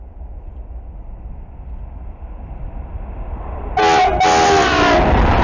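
Freight train approaching with a rumble that grows steadily. About four seconds in, the locomotive sounds its multi-tone horn in two loud blasts, a short one and then a longer one falling slightly in pitch as it nears. The loud rush of the wagons going past follows.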